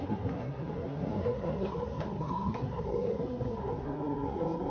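Shin-Keisei 8800 series electric train heard from inside the car as it slows into a station: the traction motor and inverter whine falls steadily in pitch over a constant rolling rumble, with a few sharp clicks from the wheels.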